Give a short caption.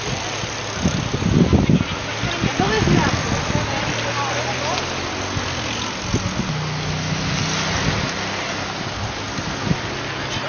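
A group of cyclists riding past on a paved path.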